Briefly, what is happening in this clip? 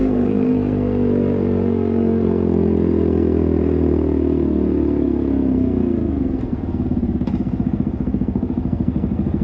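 Yamaha MT15's single-cylinder engine running through an SC Project full-system exhaust while riding.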